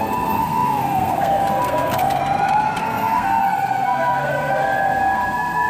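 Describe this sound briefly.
An emergency vehicle's wailing siren.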